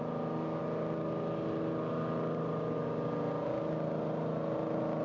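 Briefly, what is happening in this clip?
Crew boat's Detroit Diesel engines running under way, a loud steady drone as the boat pulls away.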